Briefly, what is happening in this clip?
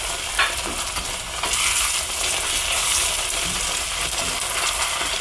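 Vegan butter melting into hot caramelized sugar in a pot, with a steady hiss as a spatula stirs it.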